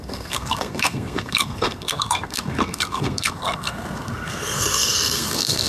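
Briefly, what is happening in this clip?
An octopus tentacle sizzling steadily in oil on a hot black stone slab set over a wood fire.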